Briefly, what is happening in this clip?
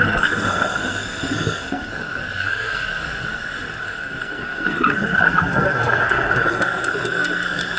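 Underwater sound of bottlenose dolphins.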